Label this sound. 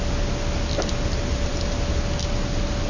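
test clip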